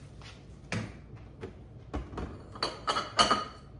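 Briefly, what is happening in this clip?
Soft knocks and rustles of household items being handled.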